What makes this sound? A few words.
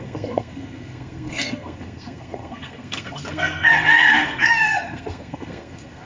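chicken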